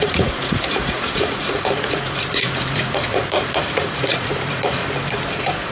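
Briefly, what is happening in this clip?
A stirrer tapping and scraping against a plastic measuring jug while mixing powder into glycerin: many light, irregular clicks and scrapes.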